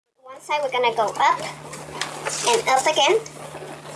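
A voice talking, starting about half a second in after a brief silence, over a faint steady low hum.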